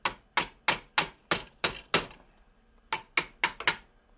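Mallet striking a silver ring shank on a steel ring mandrel to form it round: a run of seven sharp knocks about three a second, a pause of about a second, then five quicker knocks.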